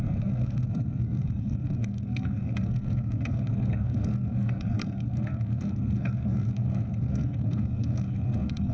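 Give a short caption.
Steady low rumble of wind and tyre noise on a handlebar-mounted camera as a mountain bike rides fast on tarmac.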